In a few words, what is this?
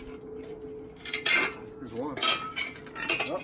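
hand tools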